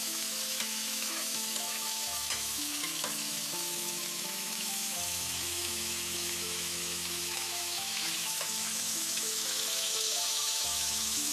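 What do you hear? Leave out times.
Butterflied chicken breasts sizzling in butter and oil with garlic and thyme in a frying pan, while a metal spoon bastes them and clicks against the pan now and then.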